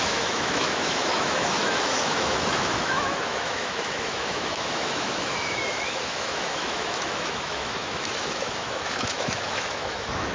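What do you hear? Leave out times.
Small Mediterranean waves breaking and washing on the shore, a steady surf hiss.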